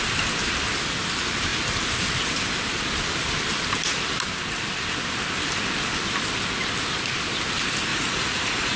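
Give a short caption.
Steady rushing background noise.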